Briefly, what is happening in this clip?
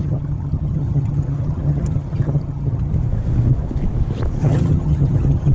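Wind buffeting the microphone in an uneven low rumble, over the faint rush of a shallow creek.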